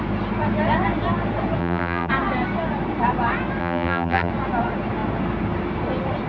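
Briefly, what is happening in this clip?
Steady engine hum and road rumble heard from inside a moving Isuzu tour bus, with people talking indistinctly over it throughout.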